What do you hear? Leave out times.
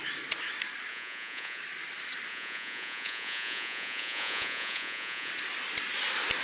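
Hand pruning shears snipping pomegranate branches: a scatter of sharp, irregular clicks and snaps over a steady hiss, with stems rustling as they are handled.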